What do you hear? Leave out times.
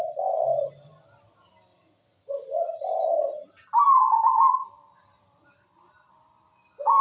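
Zebra dove (perkutut) singing.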